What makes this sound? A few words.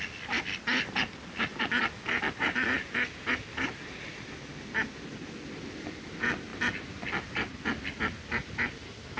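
duck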